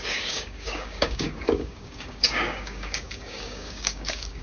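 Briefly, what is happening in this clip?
Swimming crab shell cracking and crunching as it is broken apart by hand and eaten, with many irregular sharp cracks.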